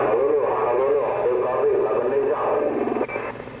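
An incoming voice transmission heard from the speaker of an HR2510 10-meter transceiver: a thin, hissy radio voice whose words are not clear. It ends about three and a half seconds in. It is a distant station's call, which the operator copies loud and clear.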